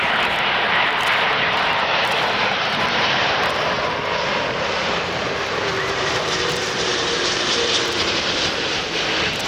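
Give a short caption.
Airbus A340-500 airliner passing low on landing approach, its four Rolls-Royce Trent 500 turbofans running with steady jet noise.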